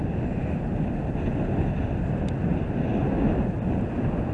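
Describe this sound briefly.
Skis hissing and scraping over packed snow while skiing downhill, with wind buffeting the camera microphone.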